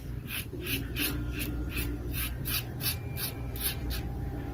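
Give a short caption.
Gillette Rocket safety razor with a Gillette Sputnik blade (third use) scraping through lathered stubble on the neck.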